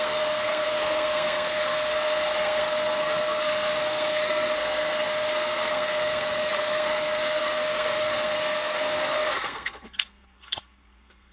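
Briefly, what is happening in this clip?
Metal lathe running with a steady whine while turning a bronze part.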